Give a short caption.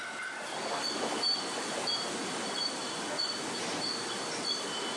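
Bourbon bottling-line filling machinery running: a steady mechanical din with thin, high squealing tones.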